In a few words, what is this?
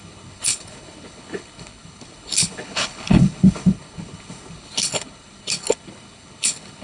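scissors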